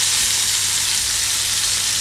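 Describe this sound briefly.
Seasoned chicken breasts sizzling in hot butter in a non-stick frying pan as they are turned over with tongs: a steady, even hiss of frying.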